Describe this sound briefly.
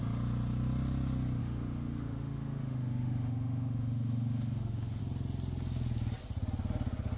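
Single-cylinder TVS Apache motorcycle engine pulling away and running up a rough dirt track.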